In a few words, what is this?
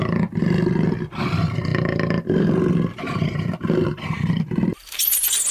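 leopard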